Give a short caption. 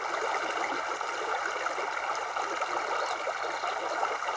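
Shallow river running over stones in a riffle: a steady rush of water with light gurgling.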